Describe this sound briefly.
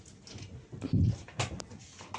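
A puppy jumping up and tugging at hanging clothes.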